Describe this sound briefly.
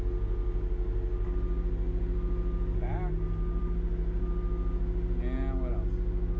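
Engine of an old military extending-boom forklift running steadily at low revs, heard from inside its cab.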